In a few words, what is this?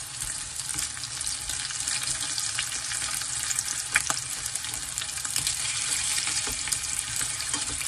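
frying food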